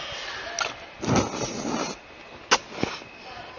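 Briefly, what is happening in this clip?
A person slurping udon noodles.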